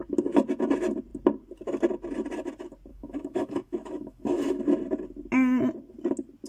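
Plastic toy cat figurine being turned and shuffled by hand on a wooden shelf: irregular rubbing, scraping and light taps of plastic on wood.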